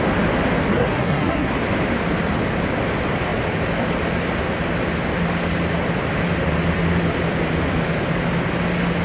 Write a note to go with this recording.
water sound of the Wienfluss canal reflecting off a concrete overhang